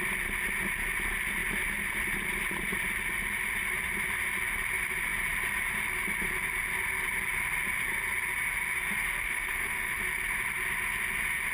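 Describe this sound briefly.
Two-barrel-carbureted sprint car V8 running hard at racing speed, heard from a camera on the car's roll cage: a loud, steady engine drone with no let-up.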